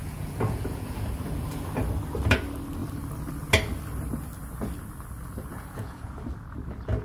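A microfibre towel being handled and wiped over a detached car fender resting on a plastic bin, with a few sharp knocks and clicks, the loudest about two and three and a half seconds in, over a steady low hum.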